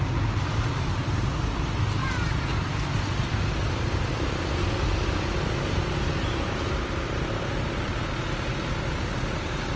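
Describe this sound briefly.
Steady outdoor background noise.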